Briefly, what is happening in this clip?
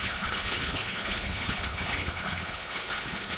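Knock-off battery-powered toy train's small motor and plastic gears running steadily as the locomotive pulls its wagons along plastic track.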